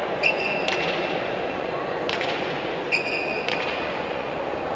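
A hard pelota ball bounced by hand on the frontón court floor: about six sharp knocks at uneven spacing that ring briefly in the hall. Two short, high squeaks, each about half a second long, come about half a second in and just after three seconds in.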